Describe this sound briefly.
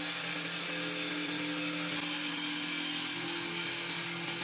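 CNC wood turning lathe cutting a spinning wooden spindle: a steady, loud hiss of the cutter shaving wood over the even hum of the machine.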